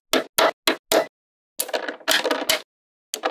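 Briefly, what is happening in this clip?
Small magnetic balls clicking sharply as they snap together: about a dozen quick clicks.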